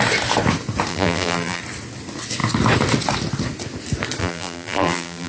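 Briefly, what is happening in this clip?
Two small puppies playing on a laminate floor: scattered clicks and taps of their claws and paws on the floor.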